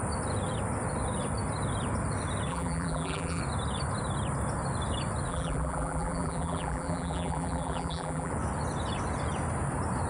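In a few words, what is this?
bird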